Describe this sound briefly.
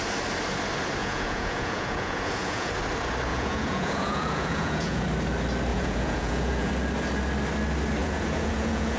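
South Western Railway Class 159 diesel multiple unit running at a station platform: a steady low diesel engine hum.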